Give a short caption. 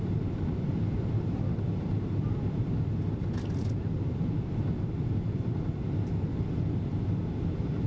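Steady cabin rumble of a Boeing 777-200ER airliner on approach through cloud: engine and airflow noise heard from inside the passenger cabin.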